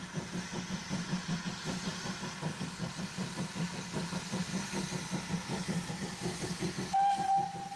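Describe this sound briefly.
Steam tank locomotive approaching under steam, its rapid exhaust beats growing steadily louder.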